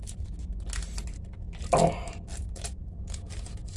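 Foil trading-card pack wrapper being torn open and crinkled in the hands, a quick series of sharp crackles.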